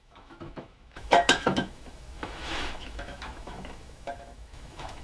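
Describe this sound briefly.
Hand hacksaw cutting plumbing pipe in fast, even back-and-forth strokes.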